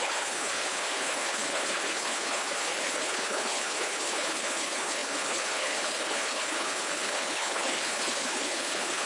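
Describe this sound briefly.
Small waterfall pouring into a rock pool: a steady, even rush of falling water.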